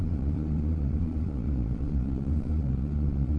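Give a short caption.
Steady low cabin rumble of an Airbus A380 in descent, heard inside the cabin.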